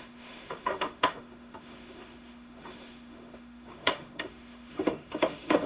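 Scattered light clicks and knocks of a metal hole saw and its arbor being handled and fitted into a lathe chuck, with a faint steady hum underneath.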